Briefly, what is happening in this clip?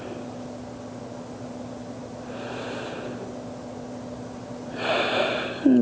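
A woman taking slow, deep breaths while holding a yoga pose.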